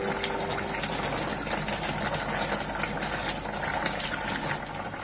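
Curry of chicken and mustard leaves simmering and bubbling steadily in a wok while a metal ladle stirs through it, with small faint ticks of the ladle.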